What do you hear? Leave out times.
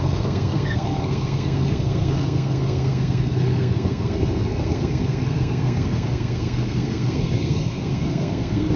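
Diesel engine of a road-rail vehicle running steadily as it pulls a Plasser & Theurer track-tamping work train along rail.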